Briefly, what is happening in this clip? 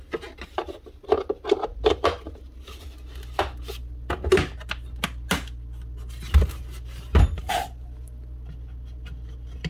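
Irregular clicks and knocks of plastic vacuum-housing parts being handled and fitted on a workbench.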